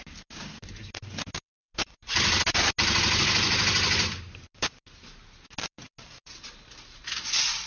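Rapid automatic gunfire: a single shot about one and a half seconds in, then a fast burst of about two seconds at roughly fourteen rounds a second with a brief break in the middle. Scattered single sharp cracks follow.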